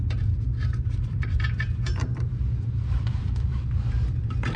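Hand tools working bolts on the car's underside: scattered light metallic clicks and clinks, coming fast and close together near the end, over a steady low hum.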